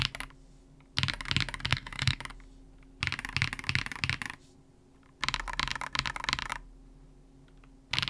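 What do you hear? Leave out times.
Typing on an Ajazz AK820 Pro plastic 75% keyboard with its stock Ajazz Flying Fish linear switches, in bursts of fast keystrokes with short pauses between them.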